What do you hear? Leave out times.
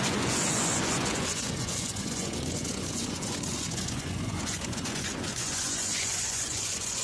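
Strong wind buffeting the microphone on an open wooden boat in a storm at sea, with a rough sea breaking around it.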